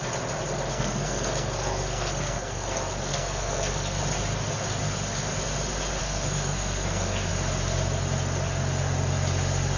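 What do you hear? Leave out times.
Steady low mechanical drone of running machinery under an even hiss. The low hum shifts in strength a few times.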